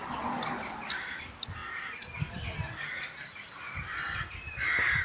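Crows cawing, a string of separate calls about once a second, with soft footsteps on the ground below them.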